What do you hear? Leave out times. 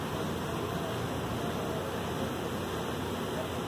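Steady rushing noise aboard a boat under way: the drone of its engine mixed with water rushing along the hull.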